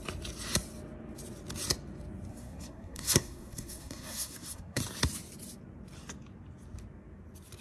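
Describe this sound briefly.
Yu-Gi-Oh trading cards handled in a stack.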